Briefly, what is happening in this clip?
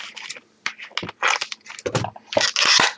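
Wrapping and packs of football trading cards being torn open and crinkled, with the cards and a plastic card holder handled.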